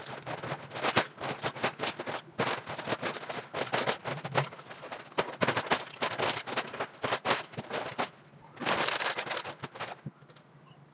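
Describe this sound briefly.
Plastic vacuum storage bag crinkling and rustling as clothes are stuffed into it: a dense run of crackles.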